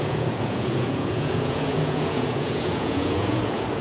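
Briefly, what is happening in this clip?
Dirt-track open wheel modified race cars running laps, their engines making a steady, blended drone.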